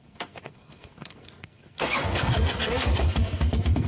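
A few light clicks, then about two seconds in a motorcycle engine starts and runs loudly with a fast, pulsing beat.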